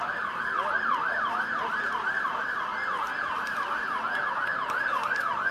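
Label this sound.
siren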